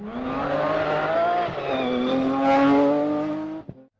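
A racing car's engine accelerating hard, its pitch climbing, dropping briefly at a gear change about two seconds in, then climbing again before fading out near the end.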